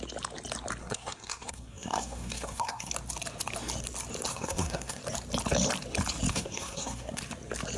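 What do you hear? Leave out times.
A dog crunching and chewing a baked dog biscuit.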